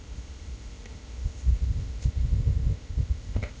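Male and female spade-terminal connectors on a light's wires being pushed together by hand: a few faint clicks over a low rumble of handling noise from about one and a half seconds in.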